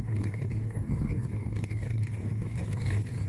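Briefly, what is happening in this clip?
Loud, steady rumble of wind buffeting and rolling noise on the microphone of a camera riding along with a mountain bike during a race.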